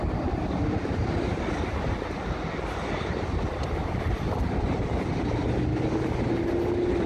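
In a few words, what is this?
traffic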